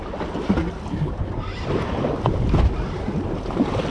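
Wind buffeting the microphone, with water splashing and sloshing as a hooked yellowtail kingfish thrashes at the surface beside the boat.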